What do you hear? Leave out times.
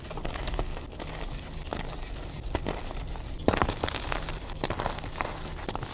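Soft reformed gym chalk crushed and crumbled between the fingers into loose chalk powder.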